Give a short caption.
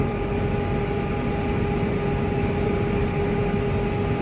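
Engine and road noise inside a vehicle moving steadily at highway speed: a continuous low rumble with a constant droning hum.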